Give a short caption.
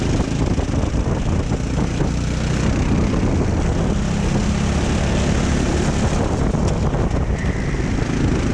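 Racing kart engine heard from on board at speed, its pitch rising and falling as the throttle opens and closes through the corners, with wind on the microphone.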